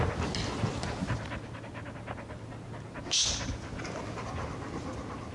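Dogs panting quickly and faintly after their excited rush: a chocolate Labrador and a golden retriever. One short, sharp, high-pitched click comes about three and a half seconds in.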